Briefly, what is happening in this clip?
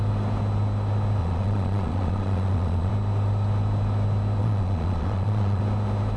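Cessna 182 engine and propeller drone, heard steadily inside the cabin as a deep, even hum that does not change.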